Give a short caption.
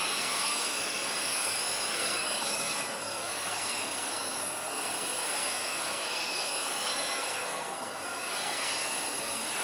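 Radio-controlled model helicopter hovering and turning slow pirouettes: a steady whine of the motor and spinning rotor blades whose pitch slowly drifts up and down.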